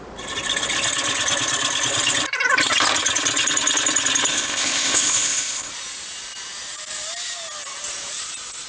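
Hacksaw rasping back and forth through a steel motorcycle exhaust pipe, then from about halfway an angle grinder's cutting disc running steadily through the pipe with a high whine.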